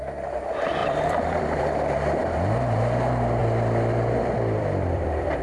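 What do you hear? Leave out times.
Lada Niva 4x4 engine revving hard as it churns through deep mud and water, its pitch climbing and dropping again and again as the driver works the throttle, over a steady rush of mud and water spraying from the spinning tyres.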